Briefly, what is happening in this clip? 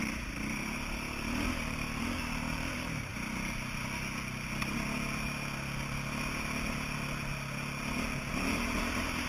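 2008 KTM 450 EXC's single-cylinder four-stroke engine running at low to mid revs while the bike is ridden, the throttle opening and closing.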